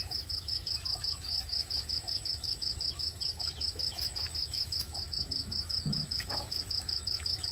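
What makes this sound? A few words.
insect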